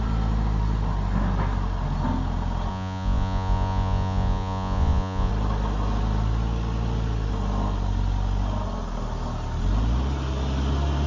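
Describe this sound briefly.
Truck-mounted piggyback forklift's engine running, its revs stepping up and down several times as the forklift is worked off the back of the flatbed trailer.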